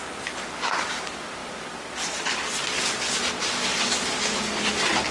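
A cardboard CD digipak being handled and opened: a sharp tap about half a second in, then faint paper-and-card rustling with light ticks.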